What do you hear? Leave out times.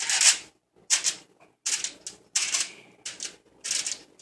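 Aluminium foil covering a pot crinkling as it is handled: about a dozen short, crisp crackles at uneven intervals, with quiet gaps between them.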